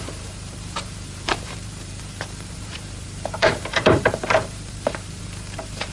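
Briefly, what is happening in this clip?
Scattered sharp knocks and clicks at irregular intervals over a steady low hum.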